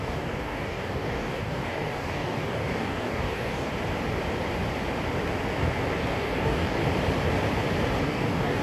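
River rapids rushing around an inflatable raft: a steady wash of white water that grows slowly louder as the raft nears the rapids.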